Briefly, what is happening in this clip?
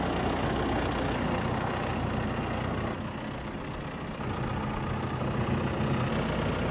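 John Deere utility tractor's diesel engine running steadily while its front loader with pallet forks moves a pallet of feed bags.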